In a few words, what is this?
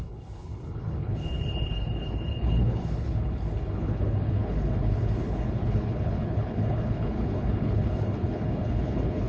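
car wash dryer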